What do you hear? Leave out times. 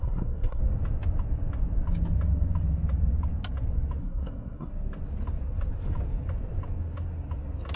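Inside the cab of a Volvo FH truck driving on a wet road: steady diesel engine and road noise, the low engine note shifting up and down in level with load. Scattered sharp ticks and taps sound throughout.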